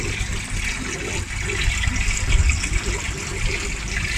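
Aerated koi pond water bubbling and splashing steadily at the surface, where air from the air stones breaks through.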